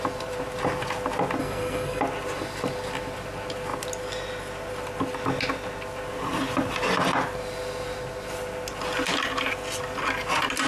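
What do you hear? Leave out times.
Small clicks, taps and rubbing from hands and a small tool working inside an opened Turnigy 9X transmitter's plastic case as its stock aerial lead is pulled free, with a faint steady hum underneath.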